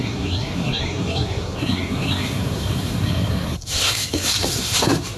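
A bird repeats a short high two-part call about twice a second over a steady low rumble of outdoor background noise. About three and a half seconds in this gives way to footsteps crunching through dry fallen leaves, with one sharp louder crunch near the end.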